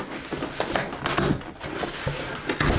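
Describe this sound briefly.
Cardboard shipping box being torn open by hand: flaps and tape ripping and scraping, with cardboard and paper crinkling in irregular bursts.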